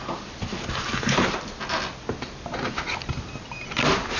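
A hand handling a cardboard shipping box, making faint rustles and scrapes, with a sharp knock about four seconds in.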